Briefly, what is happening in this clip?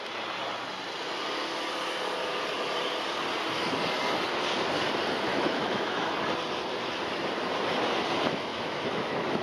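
Vehicle driving on an open road.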